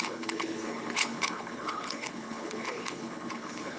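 Plastic pieces of a new Shengshou 6x6 cube, slick with factory lubricant, clicking as its layers are turned by hand. The clicks come irregularly, with one sharper clack about a second in.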